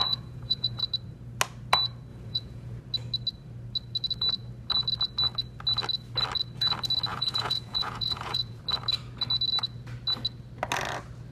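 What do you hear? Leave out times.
Key beeps from a T-Six 2.4 GHz six-channel RC transmitter as its menus are scrolled: short high beeps at one pitch, singly and in quick runs, with the clicks of its buttons and dial being pressed.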